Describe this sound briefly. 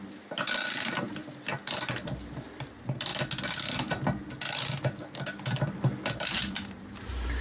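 Socket ratchet handle on a grip-type cylinder stud removal tool, swung back and forth over and over.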